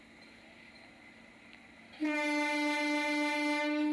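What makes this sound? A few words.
electric train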